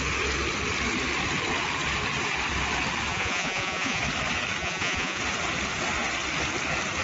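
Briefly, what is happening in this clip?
A stream of water splashing steadily through the leaves of a young mango tree, a soft even hiss and patter.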